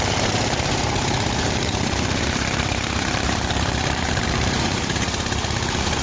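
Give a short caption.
Pneumatic breaker hammering rapidly into asphalt pavement, over the steady running of the road maintenance truck's engine.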